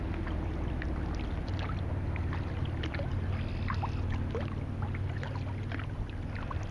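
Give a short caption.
Kayak paddling.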